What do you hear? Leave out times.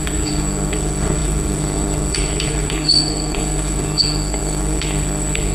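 Chalk tapping and scraping on a blackboard as symbols are written.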